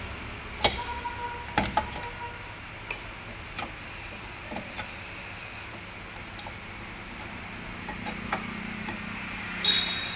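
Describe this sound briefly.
Hand tools and steel return springs clinking against a Swift Dzire's rear drum brake assembly as the brake shoes are worked on: scattered light clicks and clinks.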